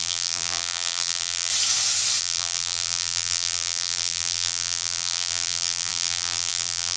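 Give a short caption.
Pieces of tilapia frying in hot mustard oil in a kadai, a steady sizzle with scattered sharp crackles and spits of oil.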